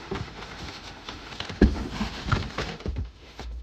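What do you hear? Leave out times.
Packaging being handled and pulled open.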